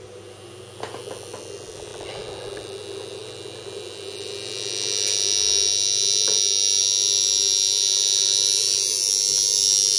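Inductor under test in a home-built saturation current tester, buzzing with a high-pitched whine as about 30 amps is pulsed through it. It grows from faint to loud over the first five seconds, then holds steady. The builder puts the noise down to the inductor's holder clips resonating.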